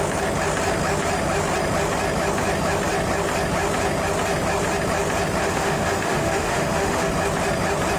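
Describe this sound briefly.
80 W CO2 laser engraving machine running as its head traverses the work: a steady machine hum with a few constant tones, no pauses.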